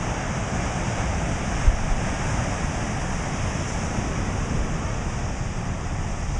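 Ocean surf breaking and washing up the beach, a steady rushing noise, with wind buffeting the microphone as a fluttering low rumble.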